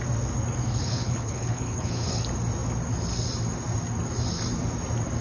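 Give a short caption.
Crickets chirping steadily: one continuous high trill.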